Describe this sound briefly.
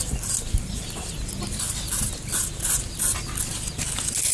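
Baby rabbits gnawing and chewing a raw apple.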